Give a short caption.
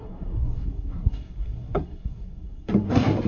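A scrap chest freezer and other metal appliances are shoved and slid around a pickup truck's bed, making a run of loud scrapes, bangs and thuds of sheet metal.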